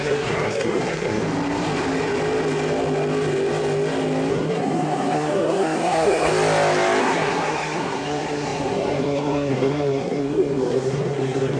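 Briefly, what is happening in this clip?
Dirt late model race car with a crate V8 engine running at speed on a qualifying lap.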